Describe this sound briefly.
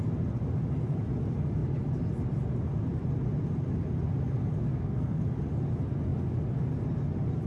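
Steady cabin noise inside a Boeing 777-300ER: the engines and the rush of air over the fuselage, a constant low rumble that does not change.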